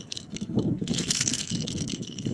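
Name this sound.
fishing lure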